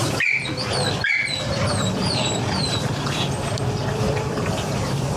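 A dog whining and yipping: two short high whines, about half a second and one and a half seconds in, then several fainter falling squeaks, over a low steady hum of the room.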